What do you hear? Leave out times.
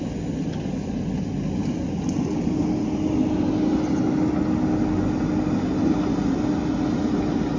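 Diesel engine of a JCB 3DX backhoe loader running under load as the backhoe digs.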